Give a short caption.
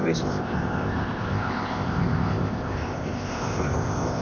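City street traffic noise: double-decker bus engines running close by and passing vehicles, a steady low hum under a constant wash of road noise.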